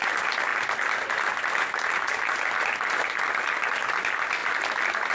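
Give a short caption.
Theatre audience applauding, in two rounds.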